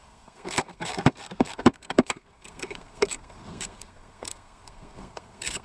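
Socket ratchet clicking in short irregular runs, with metal clinks, as it turns the anchor bolt of a car's seatbelt buckle. The densest clicking comes about half a second in; scattered single clicks follow.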